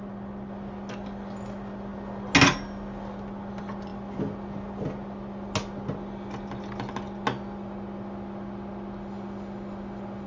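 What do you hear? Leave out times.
Steady low hum from microsoldering bench equipment.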